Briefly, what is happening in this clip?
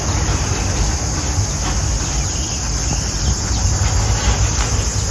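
Insects chirring in a steady, high, unbroken drone, over a low rumble.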